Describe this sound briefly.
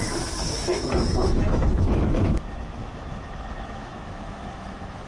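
Streetcar at a stop: a loud hiss of released air.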